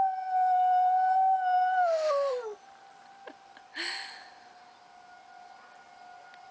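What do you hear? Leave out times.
Dutch shepherd–husky mix dog howling along with a steady tornado siren.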